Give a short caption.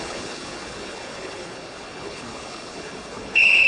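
Referee's whistle blasts on pool deck.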